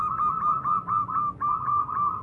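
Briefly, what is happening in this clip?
Zebra dove (perkutut) cooing.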